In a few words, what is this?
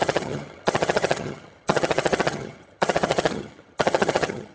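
suppressed rifle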